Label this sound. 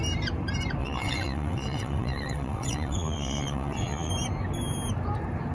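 kestrel chicks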